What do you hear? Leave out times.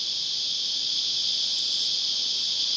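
Cicadas buzzing in a loud, steady, high-pitched chorus that never lets up.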